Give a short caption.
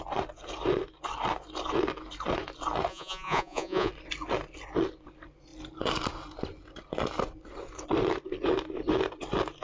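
Crunching of ice being bitten and chewed: a thin sheet of frozen blue-tinted ice snapping in the teeth, with many sharp cracks in quick succession.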